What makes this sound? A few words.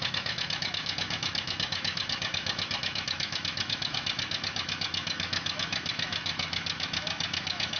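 tractor engine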